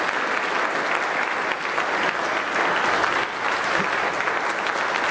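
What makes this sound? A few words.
applause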